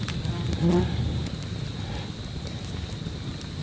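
A fly buzzing briefly past the microphone about a second in, against soft small clicks from toppings being handled in the pan.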